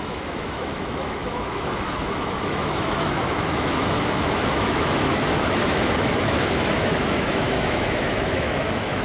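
Passenger train pulling into a station platform, its coaches rolling past with a steady rumble that swells to its loudest about five and a half seconds in and then eases slightly.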